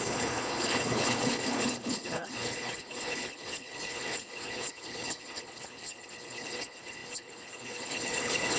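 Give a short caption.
Metal lathe parting off a stainless steel ring, the parting tool cutting with a steady high squeal.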